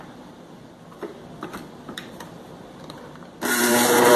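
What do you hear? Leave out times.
A knock and a few faint clicks.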